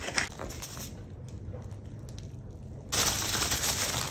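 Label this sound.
paper and foil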